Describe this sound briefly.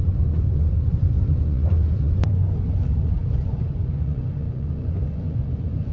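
Steady low rumble of a car driving, heard from inside the cabin: engine and tyre noise.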